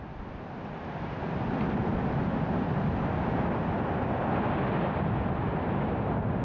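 Lava fountain at the Fagradalsfjall vent erupting: a deep, rushing roar of gas and spattering lava. It swells about a second in as the fountain surges up at the start of one of the volcano's geyser-like eruption pulses, and then holds steady and loud.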